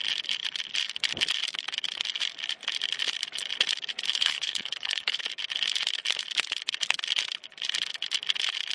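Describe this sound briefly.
Mountain bike riding over a rough dirt trail, heard from a camera mounted on the rider: constant irregular rattling and clatter from bumps, over a steady high-pitched hiss.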